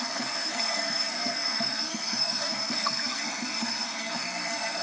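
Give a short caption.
Hutt DDC55 window-cleaning robot's suction fan running steadily, a vacuum-cleaner-like whine with an even hiss, holding the robot to the glass as it works across the pane.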